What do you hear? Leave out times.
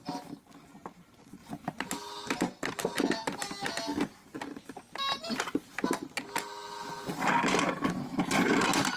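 Little Tikes plastic toy cars pushed by hand along a hard plastic raceway, clattering, with scattered knocks and a few short spells of fast rattling.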